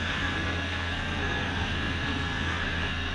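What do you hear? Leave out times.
Rotax 912 iS Sport flat-four engine and propeller of an F6 Hydran amphibious light aircraft in flight, heard from inside the cabin as a steady drone.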